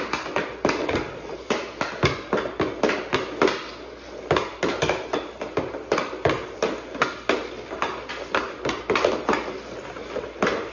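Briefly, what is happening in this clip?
Hockey stick blade clacking against a stickhandling ball on plastic dryland tiles.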